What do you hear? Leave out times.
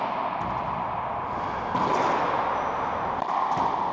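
Racquetball rally in an enclosed court: the ball cracks off racquets and walls again and again, each hit echoing, over steady background noise.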